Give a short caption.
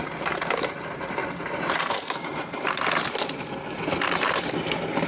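Refrigerator door ice dispenser dropping ice cubes into a plastic zip-top bag: a continuous clattering rattle of cubes striking the plastic and one another.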